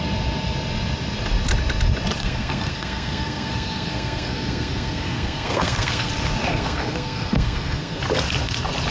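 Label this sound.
trolling motor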